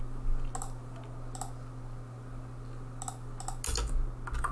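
Computer keyboard and mouse clicking: about half a dozen separate clicks, spaced apart, with several close together in the second half, over a steady low hum.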